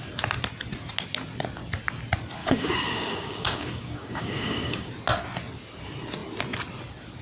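Plastic Lego bricks being handled and pressed together: scattered small clicks, with two sharper snaps near the middle about a second and a half apart.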